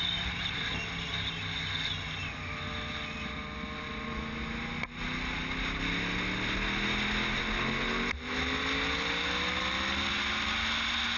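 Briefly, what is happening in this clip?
Sportbike engine running at speed on track with rushing wind noise, its pitch stepping and shifting as the throttle changes.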